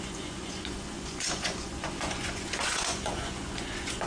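Scattered light clicks and taps of a screwdriver and the plastic housing of a Polaris 380 pool cleaner being handled as machine screws are threaded into the body, over a steady low hum.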